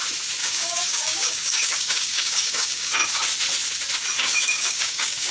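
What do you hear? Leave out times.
Carrots sautéing in butter in a pan, a steady sizzle broken by frequent clicks and scrapes of a utensil stirring against the pan.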